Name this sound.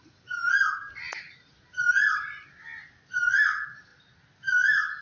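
kitten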